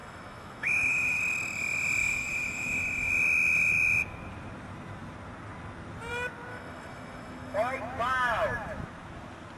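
A Fanon MV6SW 20-watt megaphone on its whistle setting: one steady high-pitched tone that starts suddenly about a second in, grows slightly louder and cuts off after about three and a half seconds. Later come two short pitched sounds, the second rising and falling.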